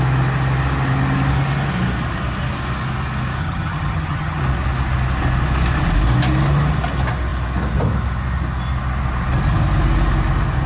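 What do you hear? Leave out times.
Heavy diesel engine running steadily at low revs, its note shifting a little now and then.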